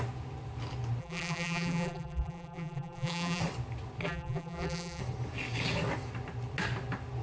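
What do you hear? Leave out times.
Food being prepared on a kitchen counter: repeated scraping and rubbing with a few sharp knocks.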